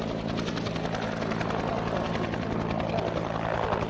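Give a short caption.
Bell UH-1H Iroquois 'Huey' helicopter in flight: its two-bladed main rotor beating in a fast steady rhythm over the run of its turboshaft engine, loud and even throughout.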